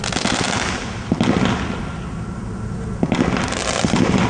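Combination roman candle firing: sharp shots, each cluster followed by a hissing crackle from the stars, with a quieter gap of about two seconds in the middle.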